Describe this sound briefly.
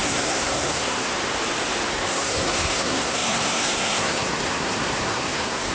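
Steady rushing of nearby running water, with a faint high whine that starts and stops several times: the Huina 1593 RC excavator's electric motors working its arm.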